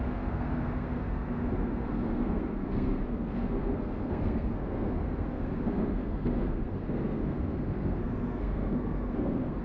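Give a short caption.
Inside a moving 81-740 Rusich metro car.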